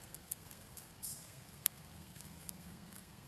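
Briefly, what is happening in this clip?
Small dry twigs being laid by hand over burning cotton-ball fire starters as kindling: scattered light clicks and snaps with a few brief rustles, quiet throughout.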